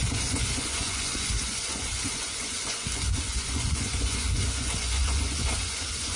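Salmon fillets sizzling in a nonstick frying pan, a steady soft hiss of frying.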